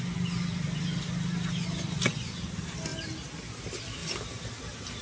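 Small birds chirping in short, quick calls, over a steady low hum that stops with a click about two seconds in.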